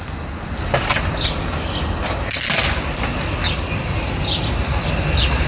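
A single sharp knock about two and a half seconds in, with a couple of fainter clicks, over a steady low rumble and a few faint high chirps.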